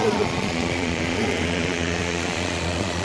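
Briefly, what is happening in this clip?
Toyota HiAce minibus driving past close by on a rough dirt road, its engine running steadily under the noise of tyres on loose gravel.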